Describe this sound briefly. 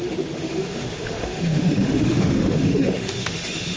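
Scuba divers' exhaled regulator bubbles heard underwater.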